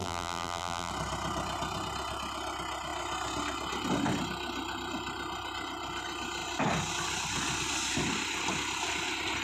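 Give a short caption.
Sonalika tractor's diesel engine running steadily while its hydraulic trolley is tipped up to unload soil.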